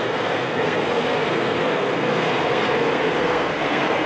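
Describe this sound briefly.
A field of dirt-track modified race cars running laps together, their V8 engines making a loud, steady, dense engine sound whose pitch drifts slightly up and down as the cars go round.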